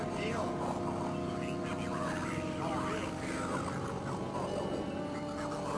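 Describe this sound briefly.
Dense layered experimental drone mix: several steady tones held together, under a stream of short swooping pitch sweeps that rise and fall.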